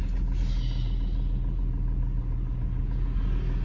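Car engine idling, heard from inside the cabin as a steady low hum.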